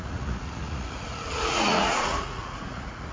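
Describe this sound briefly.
RC Gee Bee model airplane making a fast low pass.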